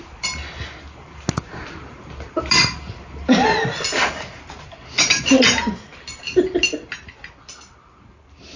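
Kitchen utensils and dishes clinking and knocking, with a sharp knock about three seconds in and short snatches of voice between.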